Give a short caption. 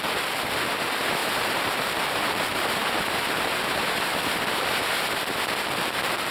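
Steady, dense underwater crackling on a coral reef: the massed snapping of snapping shrimp.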